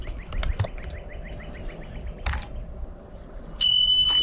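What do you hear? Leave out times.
Shallow creek water sloshing and splashing around a wading angler, with irregular knocks and handling thumps as a caught fish is dealt with.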